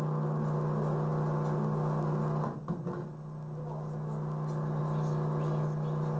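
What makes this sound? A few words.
hum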